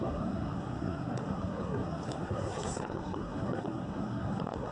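Car driving slowly, a steady hum of road and engine noise heard from inside the cabin, with a few irregular clicks and crackles about three seconds in and again near the end.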